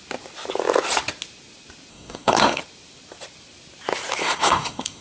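A cardboard egg carton being opened and closed: a creaking rustle of the lid, a sharp snap about two and a half seconds in, then more creaking with a click near the end.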